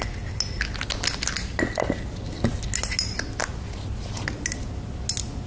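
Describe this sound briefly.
Small glass bottles being handled: a string of sharp clinks and taps of glass on glass and on the wooden tabletop, a few of them ringing briefly.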